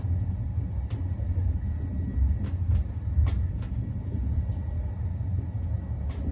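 Steady low rumble of a passenger train running on its rails, heard from inside the carriage, with scattered short sharp clicks.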